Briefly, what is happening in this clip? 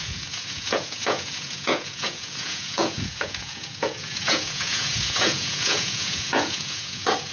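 A metal spatula scrapes and knocks against a metal wok as fried rice is stirred and its clumps are pressed apart, over a steady frying sizzle.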